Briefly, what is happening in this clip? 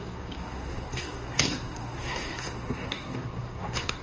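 Close-miked chewing of soft layered cream cake.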